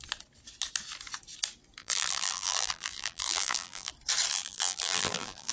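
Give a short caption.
Paper wrapper of a Star Wars Unlimited booster pack being torn open and crinkled. There are a few short rustles.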